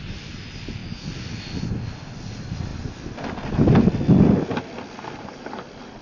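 Large electric RC model Tucano with a Plettenberg Predator motor and 24x12 propeller coming in to land on a runway, its propeller faintly whirring at low throttle. About four seconds in comes a loud low rumble as it touches down, then a run of light clicks as it rolls out.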